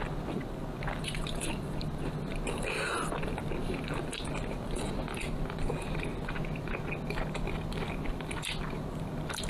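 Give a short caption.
Close-miked chewing and mouth noises of a person eating braised pork belly: many short smacking clicks, with now and then a louder, longer mouth noise.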